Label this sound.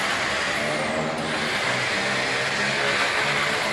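power drill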